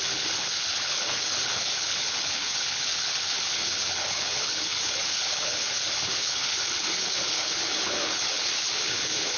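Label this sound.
frying food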